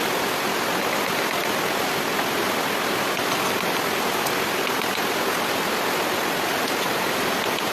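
Thin wooden sticks clicking and knocking against a stick lattice frame as they are worked into place, in small clusters of sharp taps every second or two, over a steady rushing noise.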